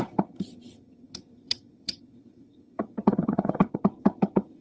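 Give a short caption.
Paper planner inserts being handled and fitted into a leather ring binder.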